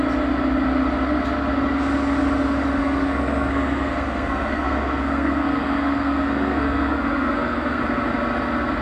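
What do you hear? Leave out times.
A diesel engine idling steadily, with a constant hum that shifts slightly in pitch now and then.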